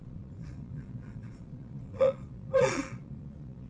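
A woman's two short breathy laughing gasps about two seconds in, the second sliding down in pitch, over a low steady room hum.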